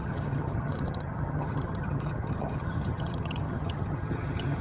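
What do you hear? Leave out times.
A steady low outdoor rumble.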